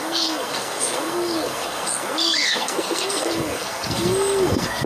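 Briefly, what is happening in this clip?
Doves cooing.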